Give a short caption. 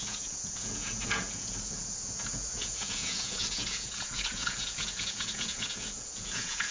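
Wet-sanding a metal sierra cup with 1000-grit waterproof sandpaper under a running tap: continuous rapid rubbing strokes over the steady hiss of running water.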